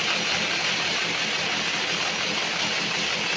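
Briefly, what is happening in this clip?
Band sawmill running steadily as its blade saws lengthwise through a large albasia (sengon) log.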